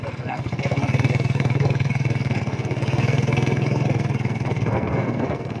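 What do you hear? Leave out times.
Small motorcycle engine running steadily while riding, its low hum swelling and easing slightly with the throttle.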